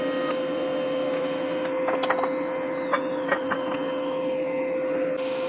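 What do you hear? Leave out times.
TIG welding a drive shaft: a steady electrical hum throughout.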